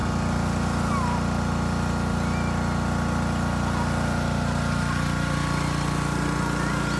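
Honda-powered gas pressure washer, its single-cylinder four-stroke engine running steadily under load, with the hiss of the spray wand jetting water into a pool of foam.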